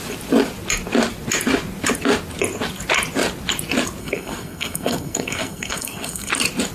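Crunchy pecan and chocolate-chip peanut butter cookie being bitten and chewed close to the microphone: a run of sharp, irregular crunches, two or three a second.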